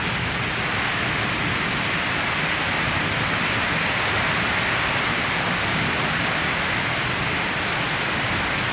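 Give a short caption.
Steady rain falling, an even hiss that holds without breaks.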